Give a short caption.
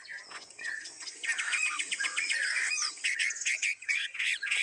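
Many caged songbirds chirping, squawking and singing at once, a dense chorus of overlapping calls and warbling phrases, with a couple of brief lulls.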